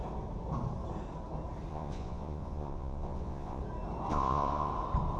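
A racquetball serve in an enclosed court: a couple of faint ball bounces over a steady hum, then about four seconds in a louder hit that echoes off the walls, and a single sharp smack of the ball about a second later.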